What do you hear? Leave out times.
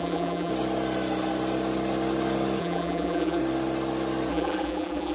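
Mustang 310 skid steer's engine running steadily at working speed, its pitch dipping and recovering a few times as it pushes snow with the loader.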